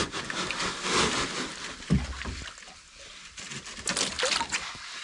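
A person stepping from shallow water into a wood-strip canoe: water splashing and sloshing around the feet and hull, with a few knocks and thumps, the loudest a low thump about one and a half seconds in.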